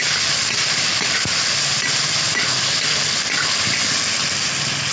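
Ginger, garlic and chilli paste sizzling in hot oil in a metal kadhai, with a metal spatula clicking and scraping against the pan about twice a second as it is stirred.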